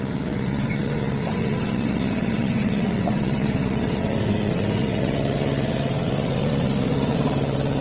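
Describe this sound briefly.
Stationary electric train's underfloor equipment running at a platform: a steady low hum with a fast, even pulse through it and a couple of faint ticks.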